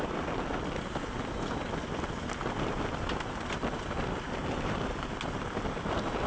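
Wind buffeting the microphone of a camera held out of an open car window, over the low rumble of the car rolling slowly along a gravel road, with small stones crackling and clicking under the tyres.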